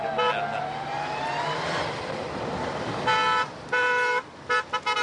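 A car's engine rises in pitch as it comes up a gravel road. In the second half comes a string of short, loud horn toots on one steady note, the last one held for about half a second.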